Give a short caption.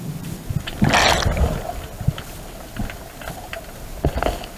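Muffled underwater sound as a free-diver goes down.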